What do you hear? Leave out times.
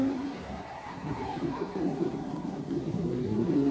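Modified off-road 4x4's engine revving in uneven bursts under load as it climbs a steep dirt bank, with sharp knocks along the way.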